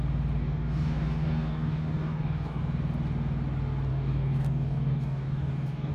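Semi truck's diesel engine running steadily as the truck drives slowly, a continuous low drone.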